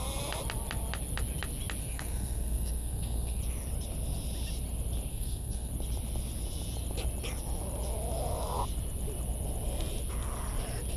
United States Minor Outlying Islands - Laysan albatross and bonin petrel soundscape ...
Laysan albatross and Bonin petrel soundscape ... Sand Island ... Midway Atoll ... laysan calls and bill clapperings ... bonin calls and flight calls ... white tern calls ... open lavalier mics ... background noise from generators ...
13 March 2012, ~20:00